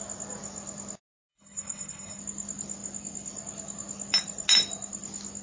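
A glass clinks twice against a hard surface about four and a half seconds in, the second knock the louder, over crickets trilling steadily. The sound drops out for a moment about a second in.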